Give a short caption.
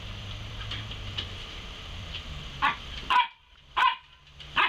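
Small dogs playing on a wooden deck, their claws clicking on the boards.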